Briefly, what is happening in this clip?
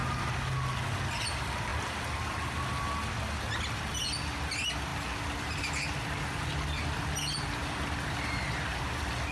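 Rainbow lorikeets calling.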